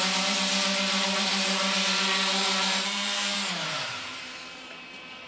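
Electric orbital finishing sander running on plywood: a steady pulsing motor hum over the hiss of sandpaper on wood. About three seconds in it is switched off and its motor pitch falls away as it spins down.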